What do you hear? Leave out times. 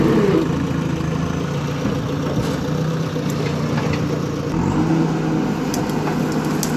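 JCB 3DX backhoe loader's diesel engine running under load as the backhoe digs.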